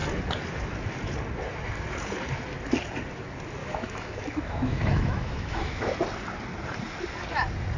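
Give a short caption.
Harbour water lapping and sloshing close by.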